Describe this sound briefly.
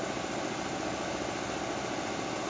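Schaudt E450U1000 universal cylindrical grinder running unloaded, giving a steady, even mechanical hum.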